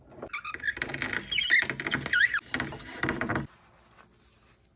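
A brittle carbon strip crunching and squeaking as it is crushed between the steel rollers of a rolling mill, crumbling into flakes. The crackle, with short squeaks, stops about three and a half seconds in.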